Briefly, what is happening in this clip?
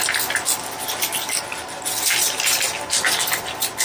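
Seasoning going onto radicchio leaves on a paper-lined metal baking sheet from a small hand-held bottle: short, irregular bursts of hiss and light ticks.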